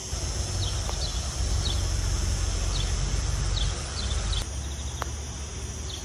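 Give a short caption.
Outdoor ambience.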